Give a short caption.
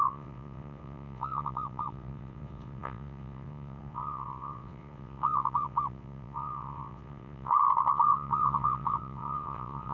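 Zebra dove (perkutut) singing.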